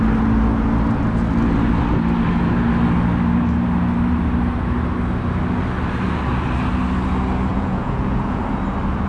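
Steady city road traffic: cars and buses running past on a multi-lane street, with a continuous low engine hum under the tyre and road noise.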